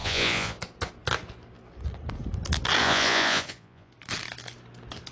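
Thick plastic crinkling as it is handled, in three loud bursts of under a second each, with scattered sharp clicks between them.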